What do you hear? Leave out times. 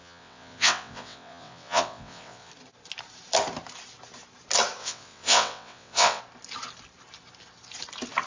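Soft slime squeezed, poked and folded by hand, with trapped air popping out in sharp, irregular clicks that come in quick flurries at times.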